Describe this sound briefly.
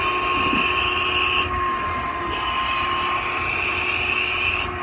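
A shop-vac-powered upholstery extractor running steadily with a high motor whine while its clear hand tool is drawn across a wet fabric couch cushion, sucking up cleaning solution.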